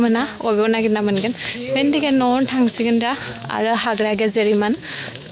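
A woman talking, in short phrases with brief pauses, over a steady high-pitched hiss in the background.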